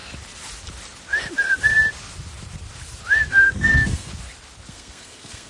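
A person whistling a short three-note call twice, each time a quick upward slide followed by two held notes. A low rumble of handling noise on a handheld phone's microphone runs underneath and is loudest during the second call.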